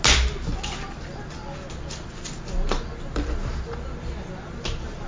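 A stack of trading cards handled by hand: one sharp snap about a quarter second in, then a few softer clicks and taps as the cards are shuffled and sorted.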